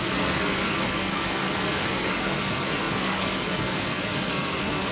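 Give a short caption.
OUYIGANG 1250-type stainless steel sheet 8K mirror-finish polishing machine running.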